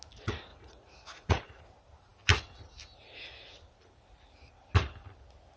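Basketball bouncing on an asphalt driveway: about five separate bounces at uneven gaps, the loudest about two and four and a half seconds in.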